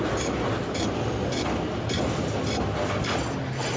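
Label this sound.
metalworking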